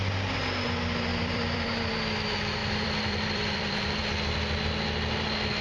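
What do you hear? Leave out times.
Engines of military trucks, a Deuce and a half and an M818 5-ton tractor, running slowly as they crawl past one after another on a dirt trail: a steady deep drone whose note changes as each truck goes by.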